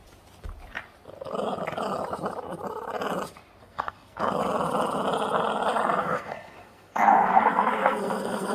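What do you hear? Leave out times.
Boston terrier growling in play.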